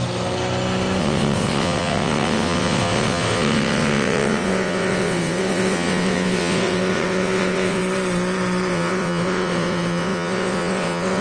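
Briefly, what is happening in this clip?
Diesel pickup trucks in a 2.6-inch turbo class pulling a sled at full throttle, each engine held at a steady high pitch.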